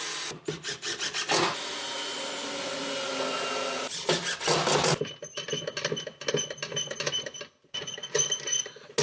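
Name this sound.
jigsaw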